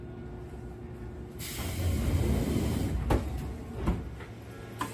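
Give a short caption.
Electric commuter train standing at a station with a steady hum.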